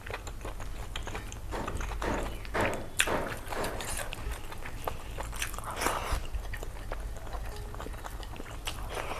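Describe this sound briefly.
Wet chewing and mouth clicks of a person eating rice biryani with her fingers, close to the microphone, over a steady low hum.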